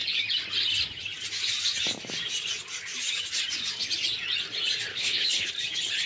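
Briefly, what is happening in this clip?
A flock of small parrots, mostly budgerigars along with cockatiels and lovebirds, chirping and chattering continuously and overlapping.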